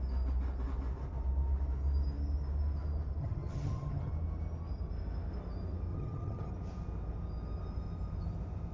Sound effects > Vehicles
Slow Locomotive Passing
A locomotive passes slowly from right to left, slowing down to an idle and applying brakes.